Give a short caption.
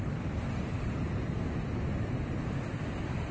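Steady, loud rush of turbulent water churning in the outflow below a dam.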